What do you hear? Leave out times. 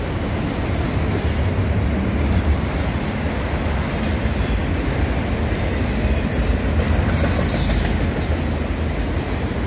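Enclosed autorack cars of a BNSF freight train rolling past: a steady rumble and rattle of steel wheels on the rails.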